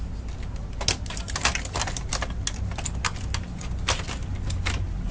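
Irregular clicks and knocks of plastic and metal parts being handled inside an opened-up Brother DCP-T710W inkjet printer, over a steady low hum.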